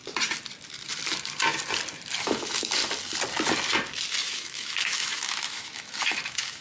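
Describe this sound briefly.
Plastic film lining a tray of set chocolate bark crinkling and crackling as hands pull at it and work it loose, in irregular bursts.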